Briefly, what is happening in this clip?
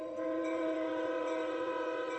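Passenger cars rolling past on jointed track, with rumbling wheel noise and brief high wheel squeals.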